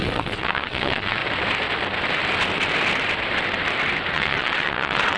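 Off-road vehicle driving over a rough desert dirt track: a steady rushing of tyres on dirt and gravel mixed with wind on the microphone.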